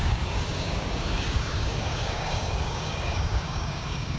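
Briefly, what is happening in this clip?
Twin GE F404 turbofan engines of an F/A-18 Hornet taxiing at low power: a steady high-pitched whine over a low rumble.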